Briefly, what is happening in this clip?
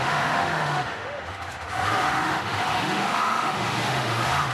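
Mud bog race truck's engine idling.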